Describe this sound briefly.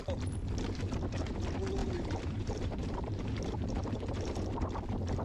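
Mountain bike riding downhill on a rough dirt trail: wind rushes over the microphone and the bike rattles and knocks over bumps.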